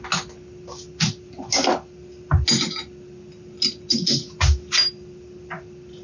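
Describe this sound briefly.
Irregular clicks, knocks and clinks of steel parts and tools being handled at a metal lathe, a few ringing briefly, over a faint steady hum.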